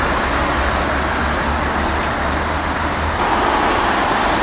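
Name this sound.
road traffic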